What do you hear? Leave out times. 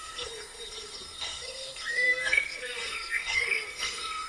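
Birds chirping and calling.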